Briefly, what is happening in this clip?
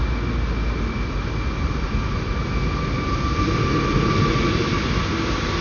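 Electric multiple unit pulling away from the platform.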